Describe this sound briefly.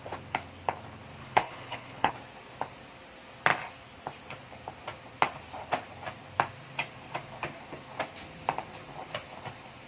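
Kitchen knife chopping cooked chicken on a plastic cutting board.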